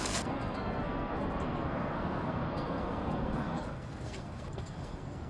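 Steady rushing noise of wind on an outdoor microphone, easing a little about three and a half seconds in.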